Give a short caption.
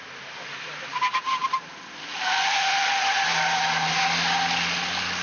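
Volvo estate car cornering hard on a wet track.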